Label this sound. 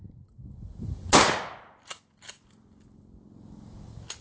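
shotgun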